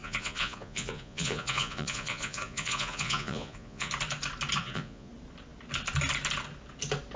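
Computer keyboard typing in quick bursts of keystrokes, with a brief pause a little past the middle.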